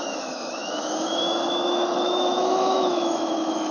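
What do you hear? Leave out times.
Schübeler HDS 120 mm electric ducted fans of a large RC Airbus A350 model whining as it taxis toward the listener, growing louder as it approaches. The pitch wavers with throttle changes.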